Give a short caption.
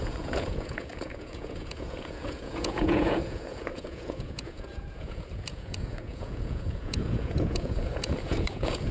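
Mountain bike descending a rough dirt and rock trail: tyres rumbling and crunching over the ground, with the bike rattling and knocking sharply over bumps.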